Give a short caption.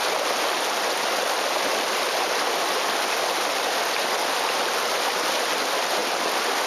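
A waterfall of several strands pouring into a river pool: a steady, unbroken rush of falling water.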